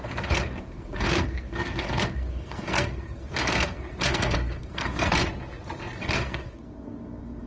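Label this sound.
box grater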